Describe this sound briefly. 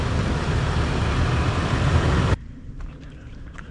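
Rumble and wind noise from a moving vehicle, with wind buffeting the microphone. It comes in edited segments that jump abruptly in level.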